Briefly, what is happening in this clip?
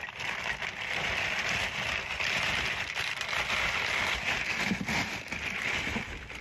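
Clear plastic bag crinkling and rustling as supplies inside it are handled. It comes in bursts.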